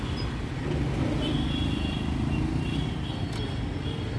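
Street background noise: a steady low rumble like passing traffic, with faint high tones coming and going.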